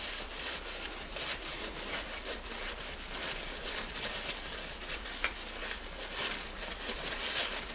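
Paper napkin rubbing and wiping over the bearings and oil seals of a Stihl MS-250 chainsaw crankshaft, degreasing them. The sound is a run of soft, irregular rubbing strokes.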